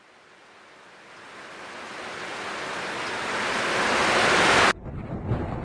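A rushing, surf-like swell of noise that builds steadily from silence over about five seconds to a loud peak, then cuts off abruptly, leaving quieter scuffing and small clicks.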